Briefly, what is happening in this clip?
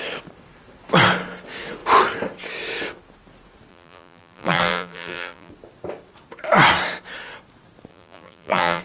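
A man's hard breathing and grunting under heavy effort.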